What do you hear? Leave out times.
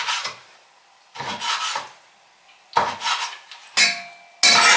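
Chinese cleaver slicing raw pork liver on a cutting board.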